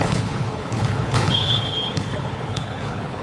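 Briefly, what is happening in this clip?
Indoor volleyball rally in a hall: scattered sharp ball hits and shoe squeaks.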